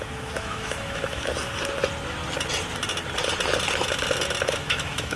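Someone eating from a small bowl with chopsticks: soft chewing and scattered light clicks of chopsticks against the bowl.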